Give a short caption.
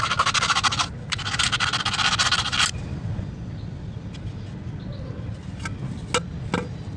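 Hand hacksaw cutting through PVC pipe.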